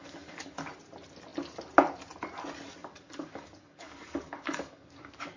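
Spatula stirring mutton pieces in a thick gravy in a pan, with irregular scraping and knocks against the pan, the loudest about one and a half seconds in.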